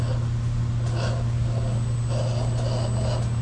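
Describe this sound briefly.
Electric RC rock crawler with a Crawlmaster 550 12T brushed motor climbing over rocks at crawling speed: a steady low motor hum, with irregular short scrapes and whirs from the tires and drivetrain working against the rock.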